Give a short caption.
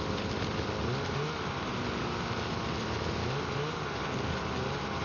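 Ski-Doo snowmobile engine running at speed under a steady rushing noise, its pitch rising and falling several times as the throttle is opened and eased.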